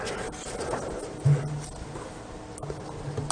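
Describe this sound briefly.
Handling of a partly disassembled camera lens and small tools on a table: a few sharp little clicks and knocks of plastic and metal parts.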